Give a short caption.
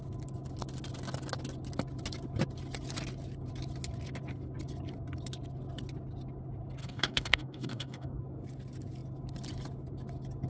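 Peel-and-stick plastic backsplash sheets being handled, cut and pressed onto the wall: scattered clicks, taps, scrapes and plastic rustling over a steady low hum.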